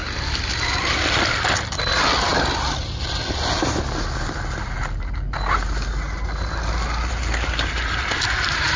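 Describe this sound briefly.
Electric RC monster truck driving over asphalt strewn with dry leaves: the tires scrape and crunch over grit and leaves, growing louder and fading as it comes and goes.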